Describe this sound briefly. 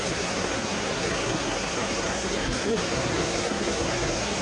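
Steady rushing of a small fell beck cascading over rocks, running full after recent rain.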